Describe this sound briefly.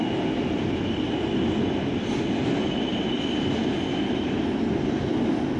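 R143 subway train running through a tunnel: a steady rumble of wheels on rail.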